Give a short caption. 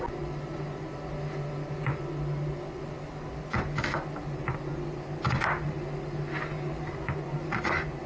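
Kitchen knife cutting an onion on a wooden cutting board: about a dozen irregular knocks of the blade hitting the board.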